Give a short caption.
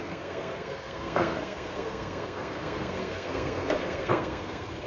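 Heavy diesel machinery close by: a steady engine hum from the excavator and dump truck, with scattered metal clanks and knocks.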